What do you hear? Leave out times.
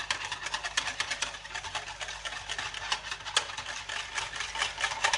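Wire whisk beating a thin milk-and-egg mixture in a plastic bowl by hand: a fast, continuous clatter of the wires against the bowl.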